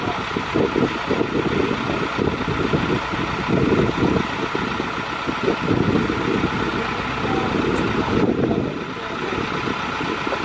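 Boatyard travel lift's engine running as it hoists a sailboat, with an uneven low rumble; the sound thins briefly about eight seconds in.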